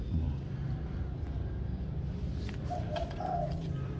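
A bird calling faintly in the background, a few short low notes a little after three seconds in, over a steady low hum.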